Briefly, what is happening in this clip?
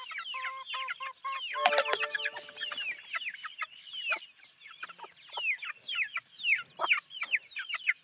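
Aseel chicks peeping rapidly and without pause, short falling chirps while they feed on grain, with an adult chicken's low clucking calls now and then.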